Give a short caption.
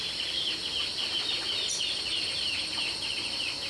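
Outdoor nature ambience: a steady high-pitched insect drone with a fast, rapidly pulsing insect trill and scattered bird chirps.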